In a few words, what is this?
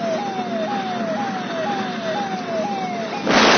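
siren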